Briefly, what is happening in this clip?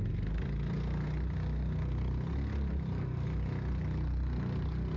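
Small fishing boat's engine running steadily, a loud, low, continuous drone with no change in pace.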